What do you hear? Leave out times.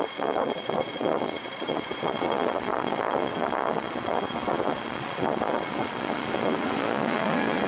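Busy city-street traffic noise beside the road.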